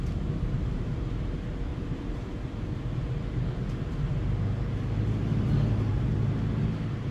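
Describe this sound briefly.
Interior ride noise of a 2016 New Flyer XDE60 articulated diesel-electric hybrid bus underway: a continuous low drivetrain and road rumble that swells at times, with a steady tone running through it.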